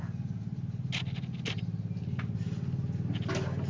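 A motor running steadily with a fast, even pulse, and a few short sharp clicks over it.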